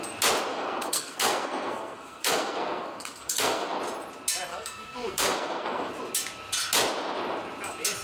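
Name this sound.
gunshot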